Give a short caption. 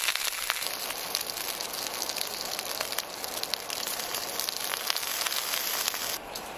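Pork belly slices sizzling and crackling on a hot oiled stone slab.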